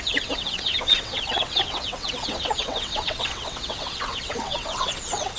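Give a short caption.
A flock of free-range chickens.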